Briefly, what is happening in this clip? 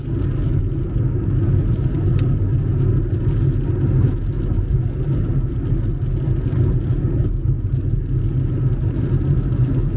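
Steady low rumble of a car driving, heard from inside the cabin: engine and tyre road noise.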